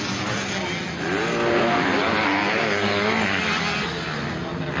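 MX2 motocross bikes racing, their engines revving up and down through the gears, with more than one engine heard at once and the pitch rising and falling.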